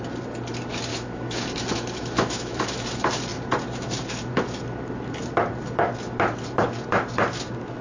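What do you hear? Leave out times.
Food-prep handling sounds: a spoon scraping and clinking against a glass mixing bowl, with ground chicken mixture pressed and patted out onto crinkling aluminium foil.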